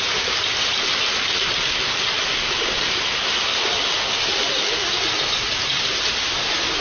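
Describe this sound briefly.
Toy electric train running round its track: a steady, even hiss-like rattle.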